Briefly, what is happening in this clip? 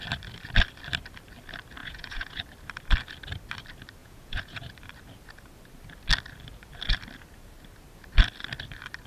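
Sporadic sharp clicks and short spells of crackling, picked up underwater by a submerged camera beside a fishing rig.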